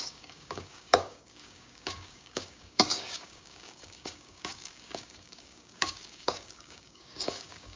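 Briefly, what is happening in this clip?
A metal utensil stirring a thick mash of riced potato, shredded cheese and egg in a stainless steel mixing bowl.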